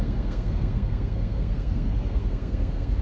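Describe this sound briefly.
Scania P-series truck's diesel engine idling steadily, a continuous low rumble.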